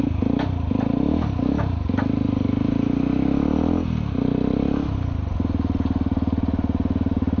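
Yamaha WR155R single-cylinder motorcycle engine running while ridden. The revs shift up and down at first, drop sharply about three and a half seconds in, and then settle to a steady note.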